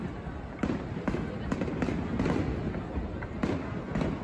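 Aerial firework shells bursting: a string of sharp bangs, several a second, with a pause about three seconds in, over a continuous low rumble of echoing reports.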